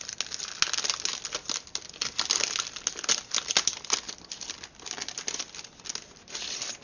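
Packaging crinkling as it is opened and handled: a dense, irregular run of small crackles.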